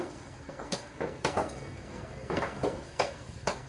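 Large, broad-bladed knife chopping through squirrelfish on a wooden chopping block: a series of sharp chops at an uneven pace, some in quick pairs.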